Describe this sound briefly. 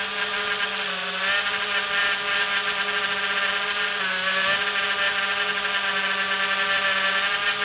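Electric motors and propellers of a small radio-controlled aircraft whining steadily, close to the onboard camera. The pitch swings up and down several times with the throttle, over a thin steady high tone.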